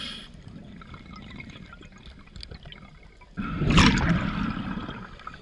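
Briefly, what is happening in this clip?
Scuba diver breathing through a demand regulator in a slow, regular cycle.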